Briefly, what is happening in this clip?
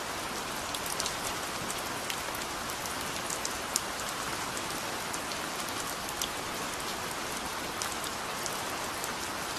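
Steady gentle rain, an even hiss with scattered drops ticking through it.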